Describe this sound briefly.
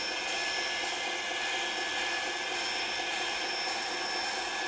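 Small electric motor of a battery-powered toy train running steadily: an even, high-pitched whir with a few steady tones.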